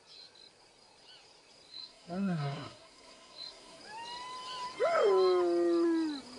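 A lone young lion gives a short, low moaning call about two and a half seconds in. Then hyenas whoop: long, clear calls that slide down in pitch, the loudest one starting about five seconds in and held for over a second.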